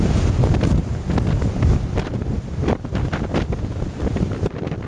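Storm-force wind buffeting the microphone in heavy, rumbling gusts, with scattered sharp clicks about one to four seconds in. The wind noise eases near the end.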